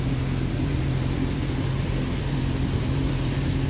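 Pontoon boat's motor running steadily under way, a low even drone with the rush of wind and water over it.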